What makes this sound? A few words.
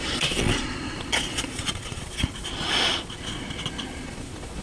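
model parts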